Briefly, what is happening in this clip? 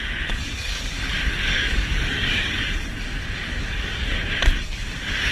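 Skis hissing and scraping over groomed snow while skiing downhill, with wind buffeting the microphone.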